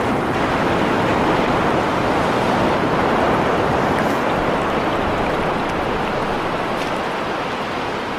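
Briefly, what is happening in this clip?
Ocean surf washing onto a sandy beach, a steady rush of water noise.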